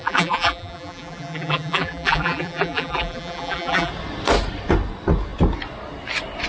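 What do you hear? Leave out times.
Irregular clicks and taps of the Honda Passport's plastic roof-rail end covers being handled, snapped and pressed into place on the roof.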